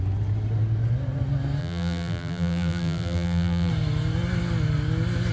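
Side-by-side UTV engine working under load climbing a steep gravel hill, its pitch stepping up about half a second in and then wavering up and down as the throttle is worked.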